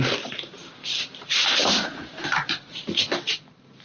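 Paper envelope being opened and a sheet of paper pulled out of it, in several short bursts of paper rustling, the loudest about one and a half to two seconds in.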